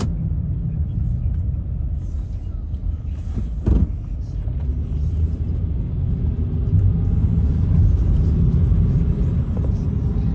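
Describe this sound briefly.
A car driving on a backroad: a steady low rumble of engine and tyres.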